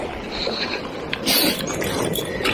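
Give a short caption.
Sea water washing against a rocky shore, with a few short louder rushes, mixed with scraping and rustling as fishing tackle is handled.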